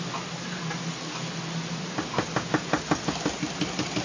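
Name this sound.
paint brush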